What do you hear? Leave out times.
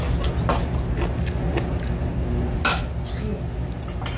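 A metal spoon clinking and scraping against a stainless steel bowl as barley bibimbap is stirred and scooped, in scattered sharp clinks, a few of them much louder than the rest. A steady low hum runs underneath.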